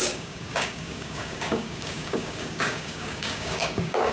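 Hands kneading yeast dough in a plastic bowl: a series of soft, irregular thuds and squelches, roughly two a second, the loudest near the end.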